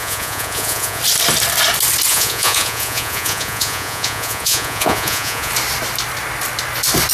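Kitten's claws catching and scratching on a bamboo blind, the slats rattling and clicking in scattered bursts over a low steady hum.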